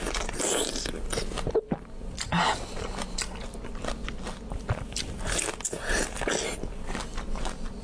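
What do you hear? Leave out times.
A person biting into and chewing raw star fruit (carambola) close to a lapel microphone: repeated crisp crunches of the firm flesh and chewing, over and over.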